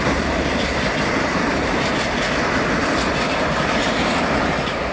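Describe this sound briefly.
A heritage passenger train's carriages rolling past, with wheels clacking over the rail joints.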